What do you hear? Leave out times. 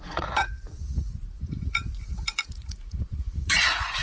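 Metal spatula scraping stir-fry out of a skillet onto a plate, three scrapes with a quick run of clinks of metal on the pan in between. Under it is a low, uneven rumble.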